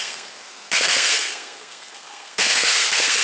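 Handgun shots, each sharp crack followed by a short ringing echo: one about half a second in, then two more a little over half a second apart near the end, with the tail of a shot fired just before.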